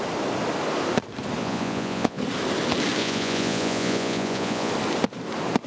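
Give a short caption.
Fireworks shells going off.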